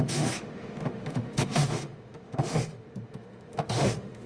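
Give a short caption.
Hand-tool work on a truck's fasteners: an irregular string of sharp clinks and knocks as screws are worked loose and tools and parts are set down, thickest in the first two-thirds.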